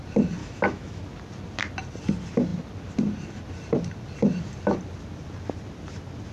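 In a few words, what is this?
rolling pin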